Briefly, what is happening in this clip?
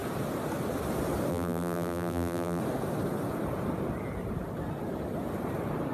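Small sea waves breaking and washing up a sandy beach.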